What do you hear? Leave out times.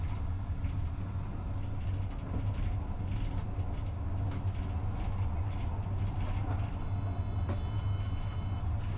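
AVG Stadtbahn tram-train accelerating along the line.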